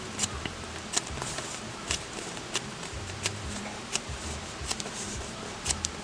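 Hands squeezing a soft foam squishy bun toy: faint, irregular clicks and soft rustles of fingers on its surface, with a faint sound of air pushed out as it is squished.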